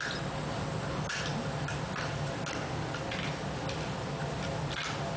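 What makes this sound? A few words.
toy cars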